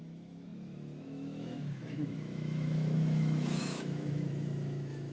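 12 V Makita cordless drill running free under the trigger: its motor hum builds up over a couple of seconds to a peak about three seconds in, then eases off. A brief high rasp sounds about three and a half seconds in.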